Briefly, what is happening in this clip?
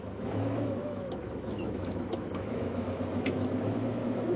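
Engine with a vertical exhaust stack running steadily, heard from beside the stack.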